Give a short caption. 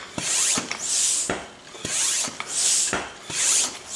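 High-pressure airgun hand pump being stroked steadily, building pressure in the air cylinder of an air-over-hydraulic pressure multiplier.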